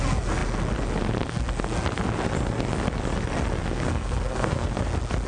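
Camera drone's propellers whirring loudly and steadily close to its own microphone.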